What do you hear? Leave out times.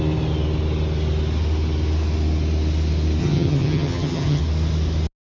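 A light aircraft's piston engine running steadily, heard loud from inside the cockpit.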